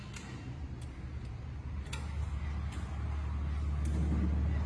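Farmtrac 6090 tractor's turbocharged diesel engine running steadily and growing louder in the second half, with a few light clicks over it.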